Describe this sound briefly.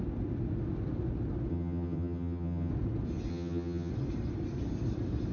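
Steady low rumble of tyre and wind noise inside a pickup truck's cab at highway speed.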